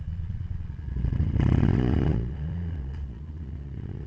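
Victory Cross Country motorcycle's V-twin with a loud exhaust, accelerating away hard: the engine rises in pitch to a peak about two seconds in, then eases off and fades as the bike rides into the distance.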